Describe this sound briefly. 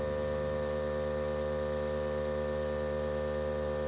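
Nespresso VertuoPlus coffee machine brewing a mug of coffee, its motor spinning the capsule.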